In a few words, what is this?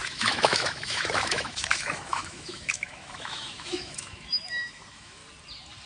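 water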